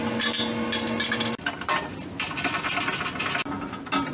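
Rikon band saw's sheet-steel stand clattering and rattling as it is lifted and handled in its cardboard box, with a metallic ring under the first clatter and a few separate knocks near the end.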